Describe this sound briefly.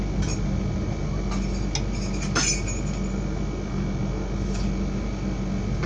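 Dishes and utensils clinking and knocking as they are handled at a counter.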